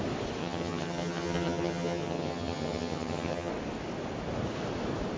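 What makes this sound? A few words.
ocean waves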